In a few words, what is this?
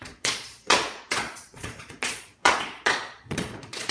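hand clapping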